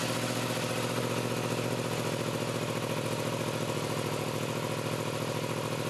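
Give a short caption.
Yamaha FZ-10/MT-10's 998 cc crossplane inline-four running at a steady idle through its stock muffler fitted with an A&R Motorsports race baffle.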